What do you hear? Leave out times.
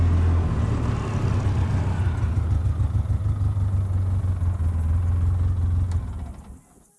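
Vehicle engine running steadily as it drives across a field.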